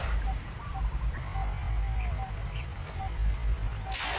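A weighted cast net hits the river surface about four seconds in with a spreading, hissing splash, and the tail of an earlier net splash fades at the start. Insects keep up a steady high buzz throughout.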